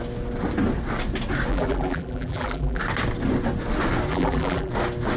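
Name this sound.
fur handling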